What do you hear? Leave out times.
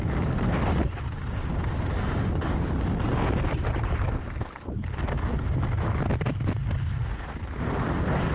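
Wind buffeting a body-worn action camera's microphone while skiing downhill.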